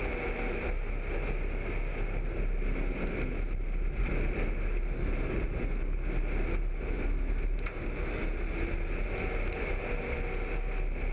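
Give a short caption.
Street stock race car's V8 engine running hard on a dirt oval, heard from inside the car, its pitch rising and falling as the driver works the throttle through the turns, with rattling from the car and rushing noise.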